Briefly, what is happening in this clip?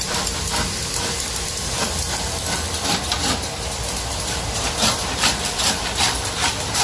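Hand saw cutting through timber.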